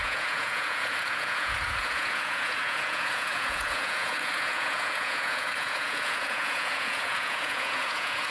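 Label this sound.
fountain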